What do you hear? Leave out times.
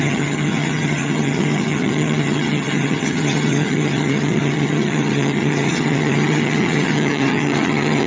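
Rice combine harvester's engine and threshing machinery running steadily as it cuts rice, growing gradually louder as it comes closer.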